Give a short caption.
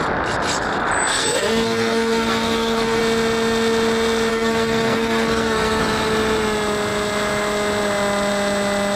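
Onboard sound of a Dynam Hawk Sky electric RC plane in flight, with heavy wind rush.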